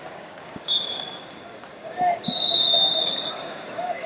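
Wrestling in a large hall: a couple of dull thuds of heavy bodies hitting the mat about two seconds in. There are two high, steady whistle tones, a short one about a second in and a louder one lasting about a second just after the thuds, over faint distant voices.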